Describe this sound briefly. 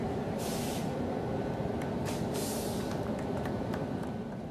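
Steady hum of a WAP7 electric locomotive standing with its auxiliary machinery running.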